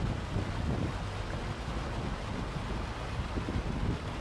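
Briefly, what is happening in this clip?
Vehicle wading through floodwater: a steady rush of water under a low rumble, with irregular splashes.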